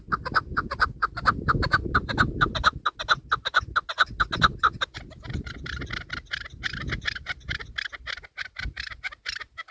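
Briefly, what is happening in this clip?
Caged chukar partridge calling.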